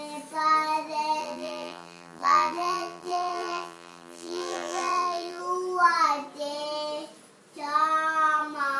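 A young girl singing alone with no accompaniment, in four long phrases of held, wavering notes with short pauses between them.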